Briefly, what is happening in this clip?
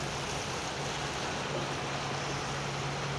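Strong outgoing tidal current rushing through an ocean inlet: a steady churning wash of water like a whitewater rapid.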